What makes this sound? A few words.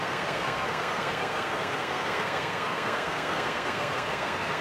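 river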